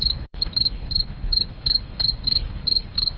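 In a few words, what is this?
cricket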